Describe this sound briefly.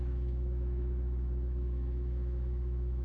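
An engine running steadily at idle close by: an even, unchanging low hum.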